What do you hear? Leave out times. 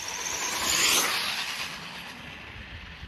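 Electric RC speed-run car, an Arrma Infraction with a Castle 1721 brushless motor, making a high-speed pass.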